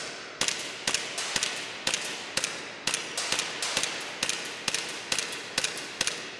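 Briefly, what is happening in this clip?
ASG Glock gas-blowback airsoft pistol firing a full magazine.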